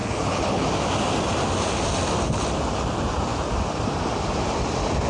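Surf washing against the rocks at the foot of a sea cliff, with wind blowing on the microphone; the wash swells slightly about one and a half seconds in, and there is one brief sharp knock about two and a half seconds in.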